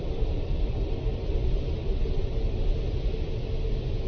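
Steady low rumble and hiss of a Boeing 737 heard from inside the passenger cabin during pushback, with a faint steady hum running through it.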